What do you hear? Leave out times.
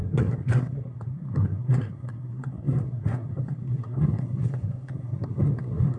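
Car driving, with a steady low road and engine rumble and frequent irregular clicks and rattles.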